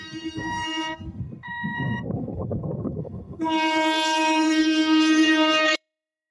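Eastern Railway EMU train's horn sounding several short blasts, a rumble of the approaching train, then one long horn blast about three seconds in that cuts off suddenly into silence.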